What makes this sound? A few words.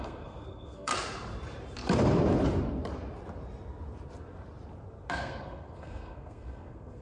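badminton racket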